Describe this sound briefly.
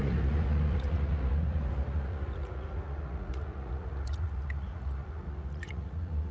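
Water sloshing and trickling as a plastic gold pan is shaken and dipped in a tub of water to wash away black sand, with a few small clicks and splashes. Under it runs a steady low motor rumble.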